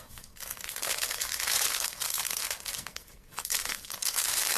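A plastic snack wrapper crinkling in the hands as a small cardboard box of biscuits is opened and the inner packet is pulled out. The crackling comes in uneven spurts from about half a second in.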